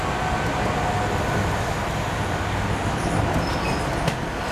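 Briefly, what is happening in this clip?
Tokyu 5050 series electric train running at speed, heard from inside the passenger car: a steady rumble of wheels on rail with a faint whine from the drive, and occasional clicks over rail joints.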